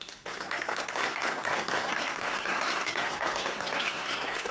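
Audience applauding, many hands clapping together; it starts suddenly.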